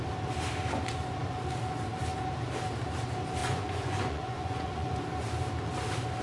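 A steady low hum with a constant mid-pitched tone in the room, with a few faint taps and rustles as jeans are pulled down over tall boots and the wearer steps onto carpet.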